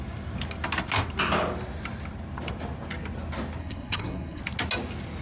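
Hard plastic clicks and knocks of computer-case parts being handled and fitted: one loud click about a second in, followed by a brief scraping rustle, and two sharp clicks close together near the end.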